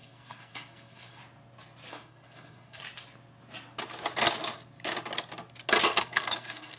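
Clatter of small hard objects being handled and set down, a dense run of clicks and knocks that grows louder, with the sharpest knocks about four and six seconds in.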